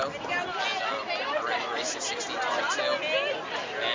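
People talking over one another in overlapping chatter.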